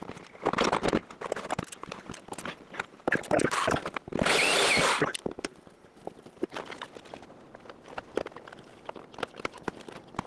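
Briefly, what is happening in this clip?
Plastic interior trim being pried and pulled off a Lexus SC: irregular clicks and snaps of clips letting go, with plastic rattling and scraping and a few longer, louder scrapes.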